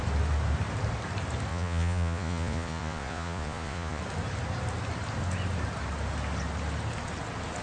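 Small splashes and drips of water as black swan cygnets dabble and feed with their bills at the pond surface: many light, irregular ticks over a steady low rumble.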